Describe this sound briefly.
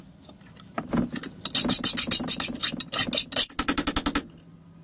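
Hand-tool work on a steel rod clamped in a bench vise.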